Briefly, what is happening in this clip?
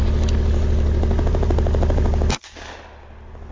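Ski-Doo Skandic 900 ACE snowmobile's three-cylinder four-stroke engine idling steadily.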